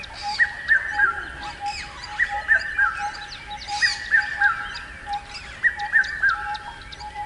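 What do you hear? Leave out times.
Birds calling in a nature ambience.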